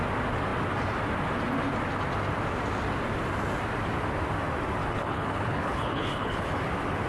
Tehran Province, Tehran, District, بهرام، Iran - Ambience of Tehran at night (looking to north)
23 May 2017, 22:03